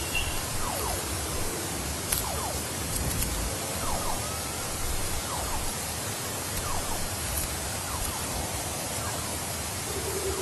PALAOA (PerenniAL Acoustic Observatory) - Antarctic underwater soundscape - Livestream recording from PALAOA ::: 20.11.2007 19:55:25